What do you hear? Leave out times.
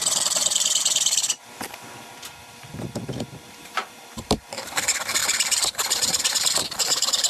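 Hacksaw cutting through a 3/4-inch aluminum tube, a rasping run of back-and-forth strokes.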